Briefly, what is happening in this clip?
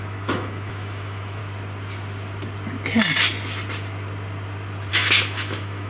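Scattered light metallic clinks and knocks from hand work on a CNC router's spindle clamp bracket while it is shimmed with brass shim stock.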